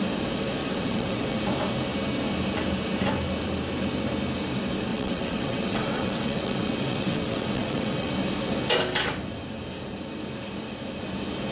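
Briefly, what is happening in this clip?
Steady hum of hot-riveting press equipment.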